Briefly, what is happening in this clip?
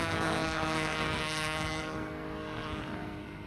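Saito 60cc three-cylinder four-stroke radial gas engine of a large RC P-47 Thunderbolt model, running in flight as the plane makes low passes.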